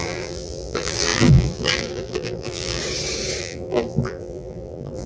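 Handling noises close to the microphone: a hand rubbing and brushing near the phone, with a single thump about one and a half seconds in and a few light clicks.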